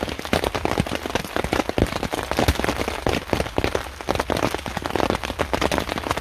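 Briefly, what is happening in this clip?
Cold rain dripping and pattering in irregular drops, some hitting sharp and close.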